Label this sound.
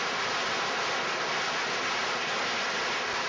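firecracker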